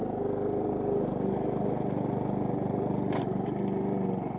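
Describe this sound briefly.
Briggs & Stratton single-cylinder four-stroke engine on a petrol walk-behind rotary lawn mower running at steady mowing speed while cutting grass. Its loudness rises and falls slowly as the mower is pushed and turned.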